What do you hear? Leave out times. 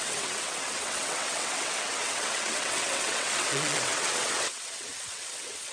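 A small waterfall rushing down a sloping rock chute, a steady even rush of water.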